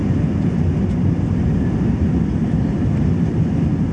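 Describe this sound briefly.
Steady, loud cabin noise inside an Airbus A380-861 climbing after takeoff: the deep rumble of its Engine Alliance GP7200 engines at climb power, mixed with air rushing past the fuselage, heard from a window seat just behind the wing.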